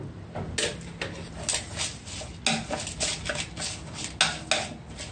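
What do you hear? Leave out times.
Wooden chopsticks clicking and scraping against a plate as raw pig lung pieces are stirred with chopped ginger and garlic.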